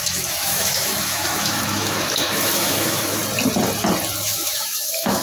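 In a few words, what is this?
frying food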